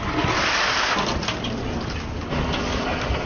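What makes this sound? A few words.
water pouring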